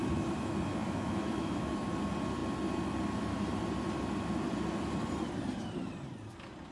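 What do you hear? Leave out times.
Side-loader garbage truck's engine running loud and steady at raised speed.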